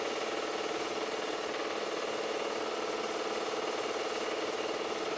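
Super 8 film projector running: a steady mechanical whir with a fast, even clatter from the film advance.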